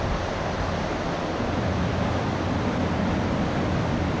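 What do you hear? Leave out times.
Loud, steady rush of white water as a packraft runs through it inside a brick river culvert.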